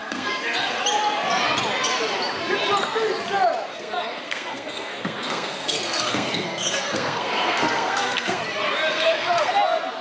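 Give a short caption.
Basketball game in a gym: a ball dribbling on the hardwood court, with players and spectators talking and calling out, echoing in the hall.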